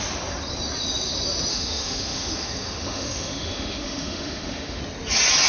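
Steel train wheels squealing in thin, high, steady tones over a low rumble as a train moves slowly through the station. A loud burst of hiss lasting about a second comes near the end.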